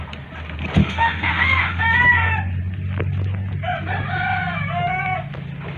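A rooster crowing twice, about a second in and again about four seconds in, each crow a run of rising-and-falling notes, over a steady low hum.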